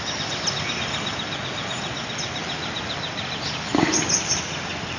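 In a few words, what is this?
birds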